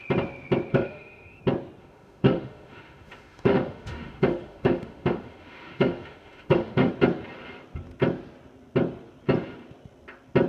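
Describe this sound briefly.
Fireworks going off: a long series of irregular bangs from aerial shells bursting, some coming in quick clusters.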